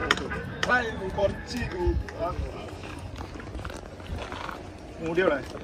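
Indistinct voices of several men talking off and on, with a few short clicks or light knocks in between.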